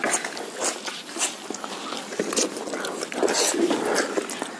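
Children eating food straight off plates with their mouths, no hands: irregular chewing, biting and mouth smacks, with short sharp clicks scattered through.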